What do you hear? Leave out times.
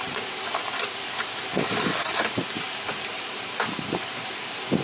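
Scissors cutting through packing tape and cardboard on a box, with sharp snips and scraping strokes. Later comes a stretch of rustling as plastic wrapping is handled and pulled off the packed item.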